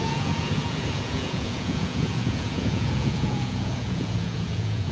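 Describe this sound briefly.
Vehicle engine and road noise heard from inside a moving vehicle.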